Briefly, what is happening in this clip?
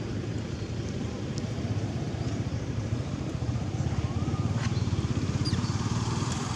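Steady low rumble of a running motor vehicle engine.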